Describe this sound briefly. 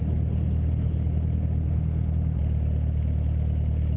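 Cessna 172's piston engine and propeller running steadily at taxi power.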